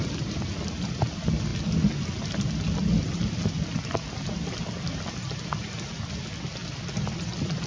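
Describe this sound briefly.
Rain falling on bamboo foliage: a steady hiss scattered with the ticks of single drops.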